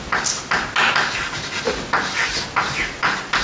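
Chalk tapping and scraping on a blackboard as words are written by hand: a run of short, sharp strokes, about four a second.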